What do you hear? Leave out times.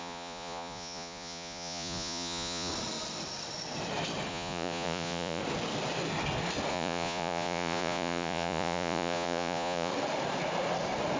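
Electric freight train.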